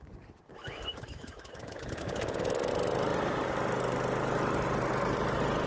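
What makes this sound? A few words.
lawn mower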